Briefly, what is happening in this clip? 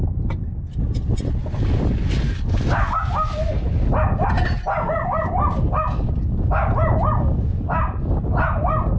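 A dog barking repeatedly in short runs of barks, over a low steady rumble and scattered clicks.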